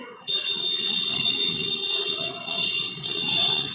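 A loud, high-pitched buzz that starts about half a second in and swells and dips in strength, over a fainter steady lower hum.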